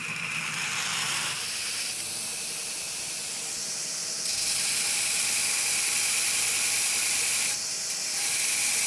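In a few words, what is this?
belt grinder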